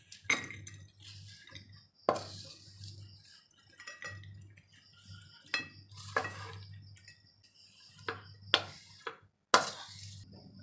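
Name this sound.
spatula and wok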